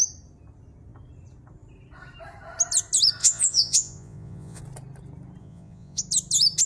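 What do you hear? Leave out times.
Cinereous tit (gelatik batu) singing.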